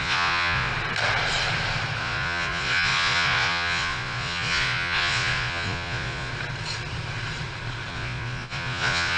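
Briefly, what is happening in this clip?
Ice hockey skate blades scraping and carving on the rink ice in a string of short scrapes, with a sharp crack of a stick or puck.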